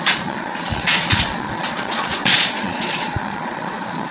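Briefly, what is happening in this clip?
Nunchaku being swung and caught, giving short, sharp clacks of the sticks and chain at irregular intervals, about seven in all.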